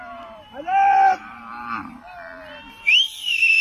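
A man calling a herd of cows with long, drawn-out vocal calls, the loudest about a second in, then a piercing whistle about three seconds in that dips and rises in pitch.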